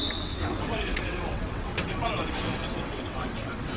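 The tail of a referee's whistle blast fades out at the start, then scattered players' voices call across the pitch. A single sharp knock comes about two seconds in.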